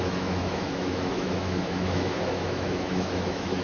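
Electric fans running with a steady low hum and an even hiss.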